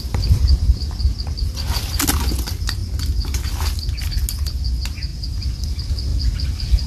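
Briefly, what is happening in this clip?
Insects trilling steadily in a high, finely pulsing drone.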